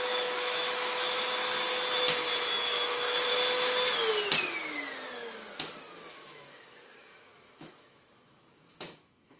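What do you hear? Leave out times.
Vacuum cleaner running with a steady high whine.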